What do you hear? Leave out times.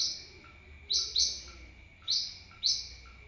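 Sunbird call.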